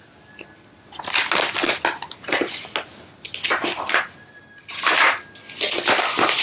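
Paper rustling and scraping as an open picture book is handled and its pages turned: a string of irregular crinkles and rubs, strongest about one and a half seconds in and again near the end.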